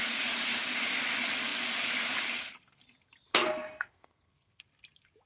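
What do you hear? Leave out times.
Garden hose spray nozzle jetting water onto ore gravel in a mesh sifting screen.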